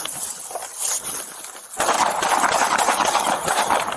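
Handling noise on a body-worn camera during a sudden close struggle: irregular knocks in the first half, then from about halfway a loud, dense rustling and scraping of clothing against the microphone.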